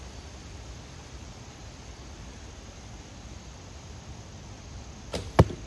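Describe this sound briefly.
A horsebow shooting a feather-fletched carbon arrow.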